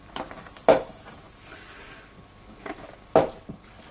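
Metal utensil stirring thick cookie dough in a stainless steel mixing bowl, clinking sharply against the bowl twice, about a second in and just past three seconds, with softer taps and scraping between.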